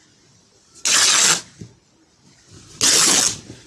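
A length of plain bedsheet fabric ripped by hand from a small scissor snip, twice, each rip a loud tearing sound about half a second long, about two seconds apart.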